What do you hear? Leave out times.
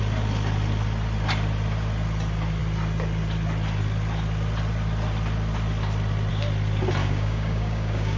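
Mini excavator's diesel engine running steadily as it digs.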